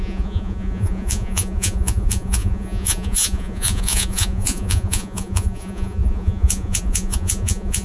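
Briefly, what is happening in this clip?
Small hard plastic toy pieces clicking and tapping as they are handled, in irregular clusters of sharp clicks with pauses between, over a steady low hum.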